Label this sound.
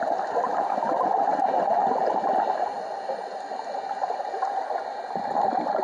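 scuba bubbles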